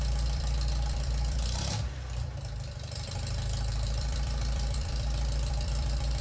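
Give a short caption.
1946 Farmall M tractor's four-cylinder engine running loud as the tractor is driven and parked, its note shifting a few times.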